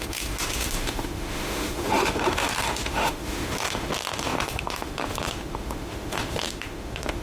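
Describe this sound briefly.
Thin clear LDPE plastic bags crinkling as they are handled and squeezed between the fingers, in irregular bursts of crackles with short pauses between.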